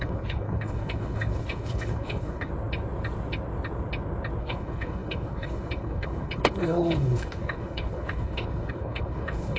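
Semi-truck diesel engine idling, heard from inside the cab as a steady low rumble, with a regular light ticking at about four ticks a second. A single short hum from a man's voice comes about seven seconds in.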